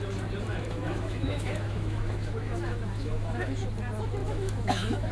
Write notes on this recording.
Binaural recording of a ride with M1 line from Petralona to Monastiraki. Recorded with Soundman OKM + Sony D100